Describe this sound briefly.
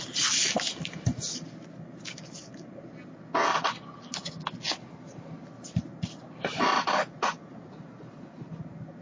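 Scattered rustling, scraping and clicks of a cardboard trading-card box and foil card packs being handled on a tabletop.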